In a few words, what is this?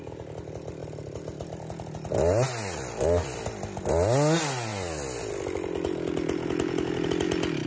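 chainsaw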